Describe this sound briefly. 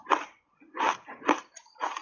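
Dry, crunchy block ice coated in matcha powder being chewed.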